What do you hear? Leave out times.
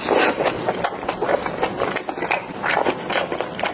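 Close-miked eating sounds: wet chewing, slurping and lip smacks on Korean rice sausage (sundae) and spicy cabbage kimchi.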